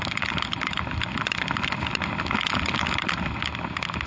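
Raindrops ticking on a camera housing mounted on a kayak deck: dense, irregular taps over a low wind rumble.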